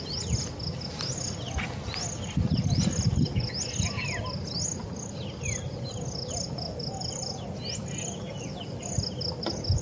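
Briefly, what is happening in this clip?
Outdoor forest ambience: wild birds chirping and calling.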